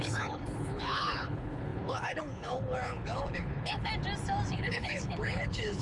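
Steady low road and engine rumble inside a moving car's cabin, with voices talking over it from about one and a half seconds in.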